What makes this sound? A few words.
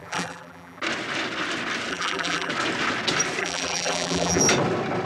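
bark mill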